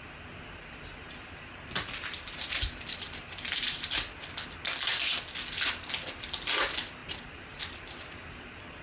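Foil trading-card pack wrapper being torn open and crinkled: a run of sharp crackles and rips starting about two seconds in, loudest around the middle and again near seven seconds, then dying away.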